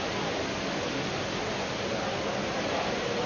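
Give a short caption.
Display fountain jets spraying and splashing back into the pool: a steady rushing of water.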